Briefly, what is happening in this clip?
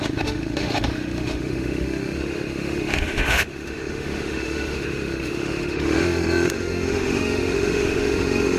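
ATV engine running under throttle, its note rising and falling as the rider works the throttle, with knocks and clatter from the machine jolting over the rough trail.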